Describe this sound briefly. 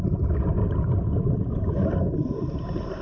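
A scuba diver's regulator heard underwater.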